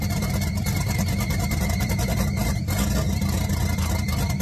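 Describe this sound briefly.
Freshly installed Blueprint 383 stroker small-block Chevy V8 running on its first fire, just after catching.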